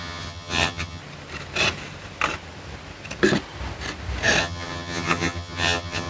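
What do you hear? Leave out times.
Pencil scratching on a wooden board while a wooden marking-gauge block slides against the board's edge: a series of irregular short scraping strokes.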